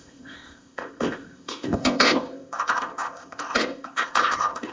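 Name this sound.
parts handling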